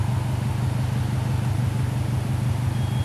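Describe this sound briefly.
Car engine idling with a loud, low, steady exhaust note: the exhaust noise the car was pulled over for.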